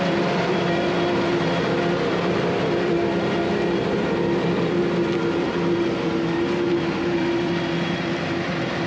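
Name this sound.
machinery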